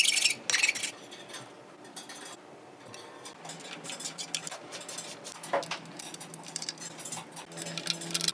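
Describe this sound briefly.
Clicks, taps and rubbing of metal and carbon bike parts and tools being handled while components are fitted to a carbon road bike frame.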